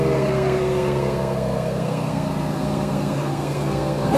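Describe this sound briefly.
V8 engine at full throttle, heard from inside the car, accelerating hard through the gears.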